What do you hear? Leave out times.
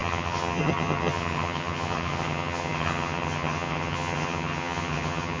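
Regional electric passenger train rolling slowly past: a steady rumble of wheels on rails with a faint steady whine.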